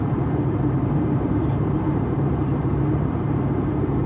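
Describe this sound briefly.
Boeing 757-300 jet engines and airflow heard inside the passenger cabin from a seat beside the wing: a steady, even drone with low humming tones that does not change.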